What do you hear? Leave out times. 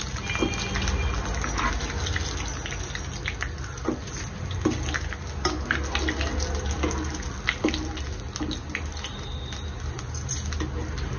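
Hot cooking oil sizzling in a pot, with scattered crackles and a few light utensil clicks.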